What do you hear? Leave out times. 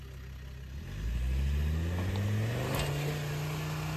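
Land Rover Discovery TD5's five-cylinder turbodiesel engine pulling the truck up a muddy, snowy slope.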